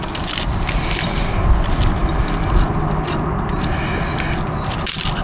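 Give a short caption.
Sounds of a hooked bass being fought and brought in from a kayak: rattling and scraping of tackle.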